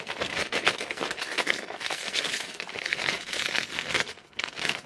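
Plastic potato chip bag crinkling and crackling as it is handled and pulled open at the top, with a short lull about four seconds in.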